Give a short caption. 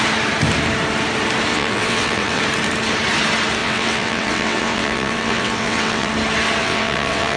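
Hydraulic cardboard baler running: a steady machine hum from its motor and hydraulic pump over an even mechanical noise.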